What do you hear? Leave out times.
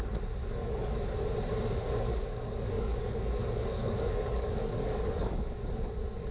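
Wind rushing over a racing cyclist's GoPro microphone at race speed, a steady loud roar with a constant hum underneath and a few faint ticks.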